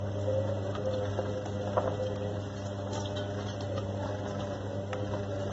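Sliced onion being dropped by hand into a pan of sauce, with scattered soft clicks and small wet splashes over a steady low hum.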